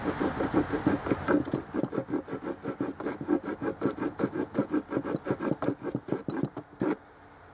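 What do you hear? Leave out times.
Homemade handle broach, an old worn-out file with teeth cut into it, rasping back and forth in a wooden handle blank to cut out the slot for a hidden tang. A few knocks come first.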